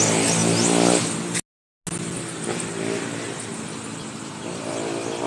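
Brush cutter with plastic trimmer line running at speed, its small engine whining over the hiss of the spinning line in the grass. The sound cuts out completely for a moment about one and a half seconds in, then comes back quieter and speeds up near the end.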